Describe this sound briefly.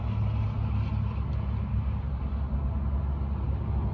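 Low, steady vehicle engine rumble heard from inside an SUV cabin.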